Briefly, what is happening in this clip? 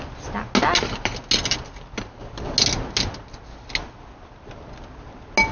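A small hand scoop digging potting soil out of a metal bucket and tipping it into a ceramic pot: a run of scrapes and clinks against the bucket and pot.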